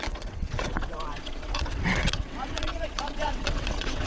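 Wind buffeting the action-camera microphone over the rumble of a 2019 Specialized Stumpjumper 29 alloy mountain bike's tyres on a dirt trail, with scattered sharp rattles and clacks from the bike jolting over bumps.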